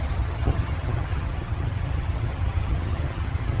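Diesel fuel pump running as it dispenses into a truck's tank: a steady low hum with a rushing haze over it, growing a little louder after the first second.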